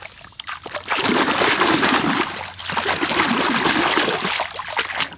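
Pond water splashing and sloshing as a hand scrubs a mud-caked plastic toy gun under the surface, with a short lull about half a second in.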